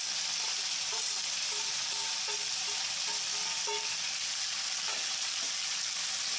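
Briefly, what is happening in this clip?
Potato slices sizzling steadily in hot oil in an iron kadhai, being stirred with a metal spatula that knocks against the pan a few times.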